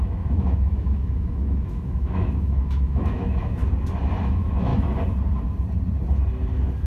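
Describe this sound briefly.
Running noise of a TGV EuroDuplex double-deck high-speed train heard inside the vestibule by the doors: a steady low rumble with scattered clicks and knocks from the running gear.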